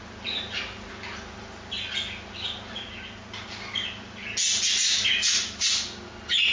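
Budgerigars calling: scattered short chirps, then a run of about six loud, harsh squawks in the second half.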